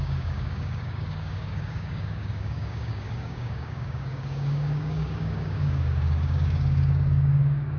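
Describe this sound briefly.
A motor vehicle engine running.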